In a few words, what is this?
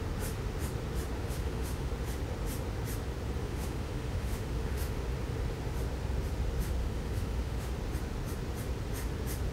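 pen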